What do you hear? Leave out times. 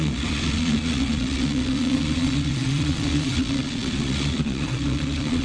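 Honda Civic rally car's four-cylinder engine running hard at speed. Its pitch drops and climbs back several times as it shifts through the gears, under a constant rush of road and wind noise.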